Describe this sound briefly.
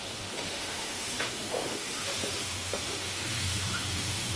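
Chicken pieces and sliced green chillies sizzling in hot oil in a metal pot, with a spatula stirring them and clicking against the pot now and then.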